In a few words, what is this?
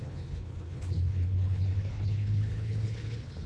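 diesel locomotive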